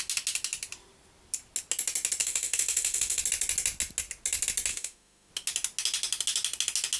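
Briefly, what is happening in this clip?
Balisong (butterfly knife) handles worked rapidly back and forth by hand on freshly oiled pivots: fast, dense runs of clicking and tapping in four bursts with short pauses between. The pivot screws are still slightly loose so the oil can work into the bushings, which makes the knife tappy.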